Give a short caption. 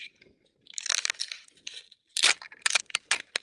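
Handling noise from a hand-held camera, with fingers and clothing rubbing and knocking right against the microphone.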